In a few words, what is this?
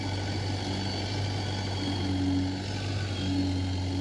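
tracked vehicle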